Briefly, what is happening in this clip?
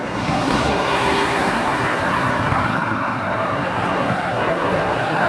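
Articulated trams, Tatra KT4D cars among them, running past close by on street track: a steady, loud rumble of wheels on rail and traction equipment.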